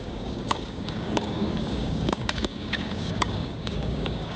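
Tennis ball struck by rackets and bouncing on a hard court during a short point of serve, return and volley: a string of sharp pops over a steady low rumble of outdoor noise.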